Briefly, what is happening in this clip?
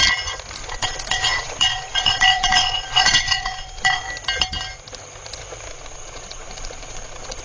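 A hand cowbell clipped to a running Holmes stand fan's head clanking in rapid, ringing strikes, in two spells.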